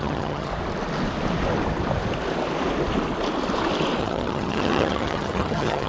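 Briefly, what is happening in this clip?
River water rushing and splashing in a steady wash.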